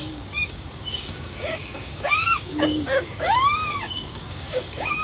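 Newborn kitten mewing faintly: about five short, high mews, each rising then falling in pitch. A faint steady chirring of insects runs behind.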